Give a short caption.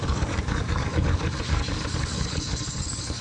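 Vacuum pump running steadily, pulling a vacuum on the engine's crankcase so that the oil stays in while the drain plug is out.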